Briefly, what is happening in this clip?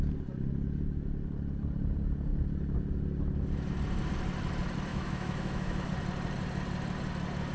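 BMW M4's twin-turbo straight-six through a straight-pipe exhaust, idling with a steady deep drone.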